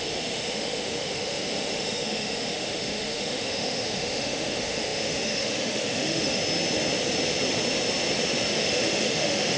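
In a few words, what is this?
model turbine engine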